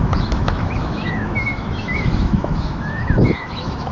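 Outdoor background noise with a low rumble and several short bird chirps, and a single dull thump a little past the middle.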